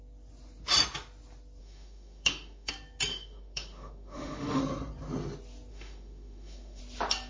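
Metal spoon stirring soup in a ceramic bowl, tapping and scraping against the bowl in a series of sharp clinks. There is a louder knock about half a second in and a stretch of scraping around the middle.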